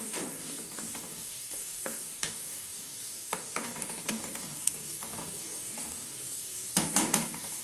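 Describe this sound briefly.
Chopped onion, pepper and carrot sizzling in oil in a frying pan, stirred with a spoon that scrapes and taps against the pan.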